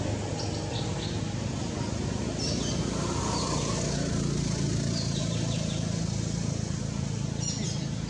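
Birds chirping in short, high calls over a steady low rumble that swells about halfway through.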